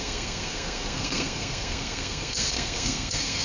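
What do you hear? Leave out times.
Bottle labeling machine at work.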